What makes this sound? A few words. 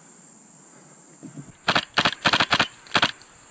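airsoft gun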